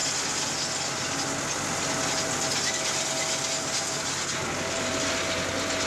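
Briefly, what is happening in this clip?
Tractor engine running steadily while pulling a rotary hay rake raking cut alfalfa, with the rake working in the mix and a steady whine running through.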